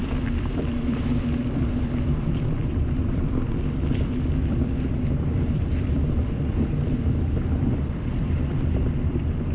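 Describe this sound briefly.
A car driving at a steady pace: a steady low rumble of engine and tyre noise, with a few faint ticks.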